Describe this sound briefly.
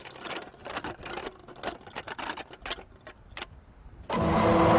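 Irregular clicking and rattling of a homemade rubber band car with CD wheels rolling over rough asphalt.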